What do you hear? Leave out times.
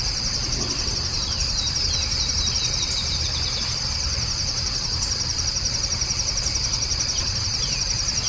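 Nature ambience of insects trilling in a steady high chorus, with stretches of rapid even pulsing like crickets and short high chirps now and then.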